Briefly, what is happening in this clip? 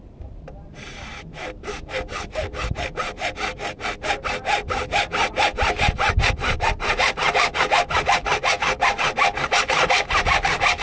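Hacksaw cutting through a plastic drain pipe with rapid, even back-and-forth strokes that grow louder as the cut deepens.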